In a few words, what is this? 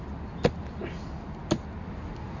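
hoe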